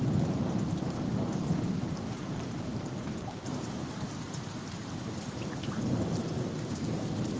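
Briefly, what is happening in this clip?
Steady rain with many separate drops, under rolling thunder.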